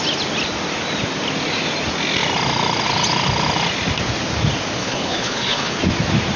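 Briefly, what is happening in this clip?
Outdoor wetland ambience: assorted birds calling in the background with scattered chirps and short whistles, a faint steady hum that comes and goes, and a few short low thumps on the microphone.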